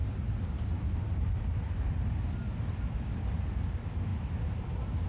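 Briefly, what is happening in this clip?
Outdoor ambience: a steady low rumble with brief, high chirps of small birds scattered through it.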